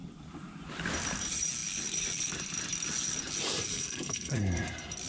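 Spinning reel on an ice-fishing rod being cranked, a steady mechanical whir with a thin high whine, starting about a second in. A single sharp click comes about three and a half seconds in.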